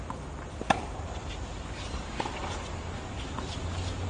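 Tennis balls being hit with rackets and bouncing on a hard court: several sharp pops, the loudest about a second in, over a steady low rumble.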